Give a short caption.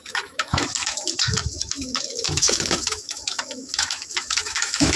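A flock of domestic pigeons cooing together in a loft, with a steady run of short clicks and rustling scuffles from the birds' feet and wings.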